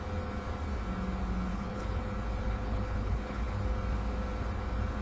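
Steady hum and hiss of a running fan, with a few faint steady whining tones.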